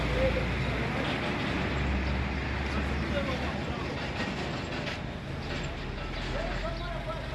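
A motor vehicle engine running steadily with a low hum, with road noise around it.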